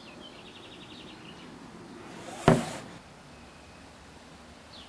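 A single sharp knock about two and a half seconds in, after a short run of faint rapid high ticking.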